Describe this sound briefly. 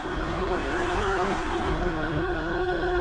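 RC flying wing's motor and propeller heard from the onboard camera, a steady droning whine over wind rush.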